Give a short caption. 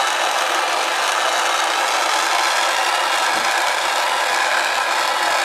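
Handheld gas torch flame hissing steadily as it heats a titanium exhaust head pipe to colour the metal.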